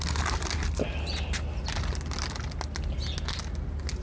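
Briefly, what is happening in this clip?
A clear plastic bag crinkling and rustling as it is handled close to the microphone, in a run of irregular crackles. Faint bird chirps sound now and then behind it.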